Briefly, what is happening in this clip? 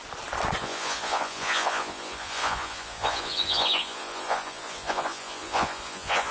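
Footsteps of a person walking along a dirt path and grassy riverbank, soft irregular steps and scuffs.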